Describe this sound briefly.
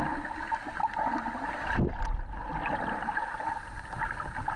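Water gurgling and sloshing around a camera held underwater by a snorkeler.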